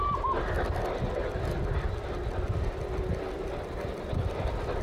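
Steam whistle of the Flying Scotsman, an LNER A3 steam locomotive: a long blast ends right at the start, followed by two short toots. Then the distant train running against a low, gusty rumble.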